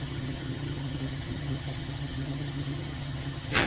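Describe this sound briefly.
Steady low hum and hiss from a running desktop computer.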